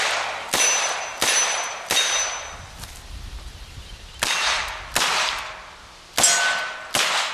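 Eight shots from a Smith & Wesson 327 eight-shot .357 Magnum snub-nose revolver: four quick shots about two-thirds of a second apart, a pause of about two seconds, then two pairs. Each shot echoes away, and several are followed by a brief ringing metallic tone.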